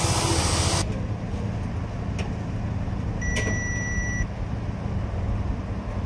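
Audi 3.2-litre VR6 engine (code BDB) idling steadily at about 1,000 rpm: open and bright under the bonnet, then muffled as heard from inside the cabin, about a second in. About three and a half seconds in, a single instrument-cluster chime beeps for about a second.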